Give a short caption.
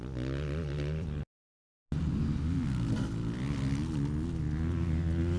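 Dirt bike engines revving up and down as bikes ride past on a dirt track.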